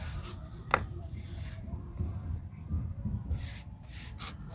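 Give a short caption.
Dry, powdery red dirt being scooped and sprinkled.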